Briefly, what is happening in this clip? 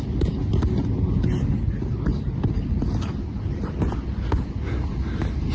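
Boxing gloves landing punches during sparring: about eight sharp, irregular thuds, spaced unevenly, over a steady low rumble.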